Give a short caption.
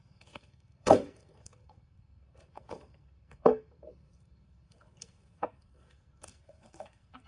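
A blade chopping into wood in irregular strokes.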